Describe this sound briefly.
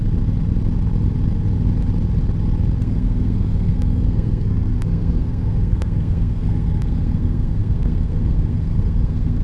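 Motorcycle engine running steadily at cruising speed on the road, with wind and road rush on the rider's microphone.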